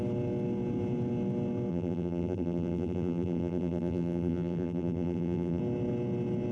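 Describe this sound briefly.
Rolls-Royce Tay turbofan of a Fokker 70 running at steady power in flight, heard from the cabin right beside the engine: a constant loud drone with a few fixed tones running through it.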